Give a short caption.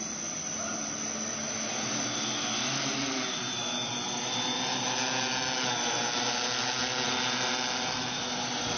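DJI WK-M octocopter's eight AXI electric motors and APC 12x3.8 propellers buzzing steadily as it flies.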